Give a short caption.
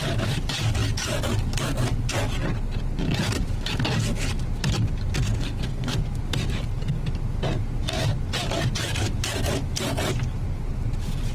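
Ice scraper rasping over a windshield glazed with freezing-rain ice, in repeated irregular strokes, heard through the glass from inside the car.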